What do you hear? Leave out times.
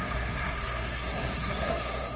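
An excavator-mounted LogRipper circular log saw running: a steady mechanical noise with a faint whine that slowly wavers in pitch.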